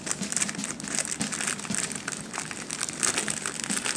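Clear plastic bag crinkling as hands handle and work it open, a rapid, irregular run of small crackles.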